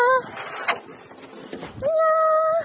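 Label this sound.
woman's voice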